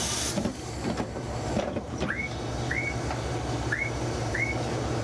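KiHa 120 diesel railcar's engine idling with an even low pulsing while the train stands at a platform. A hiss of air dies away about half a second in. From about two seconds in, a short rising chirp repeats roughly every 0.8 seconds.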